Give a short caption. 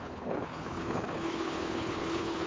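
Mercury 9.9 tiller outboard motor running the boat along, with wind and water rushing past.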